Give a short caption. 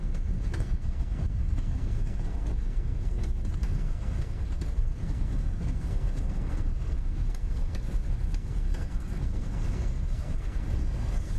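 Covered hopper cars of a freight corn train rolling past close by: a steady rumble of steel wheels on the rails with frequent irregular clicks and clacks.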